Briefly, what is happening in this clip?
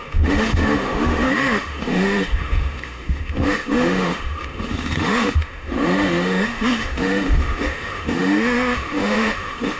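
2005 Yamaha YZ125's 125cc two-stroke single-cylinder engine being ridden hard, its pitch rising and falling over and over with the throttle. Sharp knocks and clatter come through the whole time.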